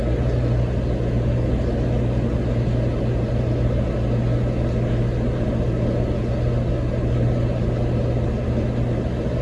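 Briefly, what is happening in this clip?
Triplicity three-blade ceiling fan running steadily at speed: an even low motor hum under a soft whoosh of air from the blades.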